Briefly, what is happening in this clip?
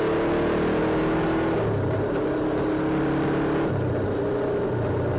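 Motorcycle engine ridden hard.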